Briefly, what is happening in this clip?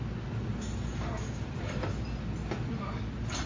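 Steady low mechanical hum in a steel below-deck ship compartment, with scattered knocks and bumps of people moving about.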